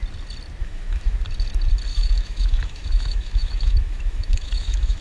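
Crickets chirping steadily in a high-pitched trill over a low rumble on the microphone, with a faint click about four and a half seconds in.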